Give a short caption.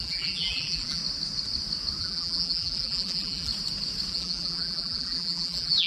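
Steady high-pitched drone of insects, crickets or cicadas, with scattered bird chirps.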